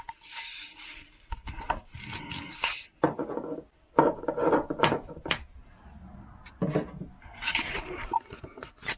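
Scattered clicks, knocks and rubbing as small glass and plastic bottles are handled at a sink, with a few short hissy rushes between them.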